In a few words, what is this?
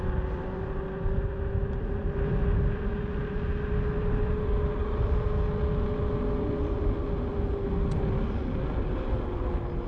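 bicycle tyres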